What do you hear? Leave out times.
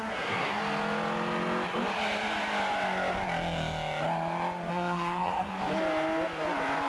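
Racing cars' engines revving hard up a hill-climb course, the engine note repeatedly rising and falling as the cars accelerate, brake and change gear.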